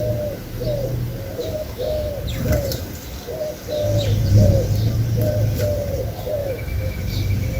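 Eurasian collared dove cooing: a long run of short, soft coo notes, about two a second, each dipping slightly in pitch. Faint sparrow chirps sound now and then above them.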